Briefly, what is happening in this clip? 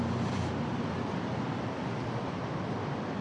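Steady city street traffic noise.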